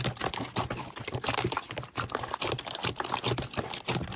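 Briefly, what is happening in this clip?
Hands squeezing and pressing slime, giving dense wet clicking, popping and crackling.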